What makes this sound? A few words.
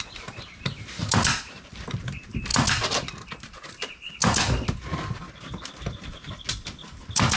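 nail gun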